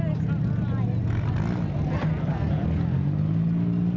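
Demolition derby car engines running at idle, a steady low drone that lifts slightly in pitch near the end, with faint voices over it.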